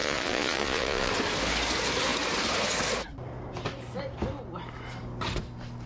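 A plastic storage tote being pulled and slid out from among other bins: a loud scraping rumble for about three seconds that stops suddenly. A steady low hum and a few light knocks follow.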